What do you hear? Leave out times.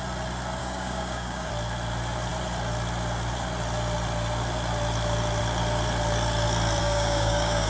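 Kubota tractor's diesel engine running steadily under way, growing gradually louder as the tractor comes closer, with a few light knocks.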